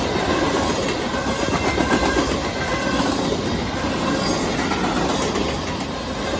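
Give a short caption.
Freight train cars rolling past close by: a steady rumble of steel wheels on rail with clattering over the joints.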